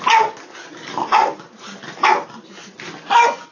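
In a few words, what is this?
dog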